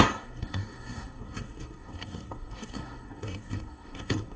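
Hand-handling noise from parts being fitted into a car amplifier's chassis: one sharp click just after the start, then light scrapes and small taps, and another click near the end.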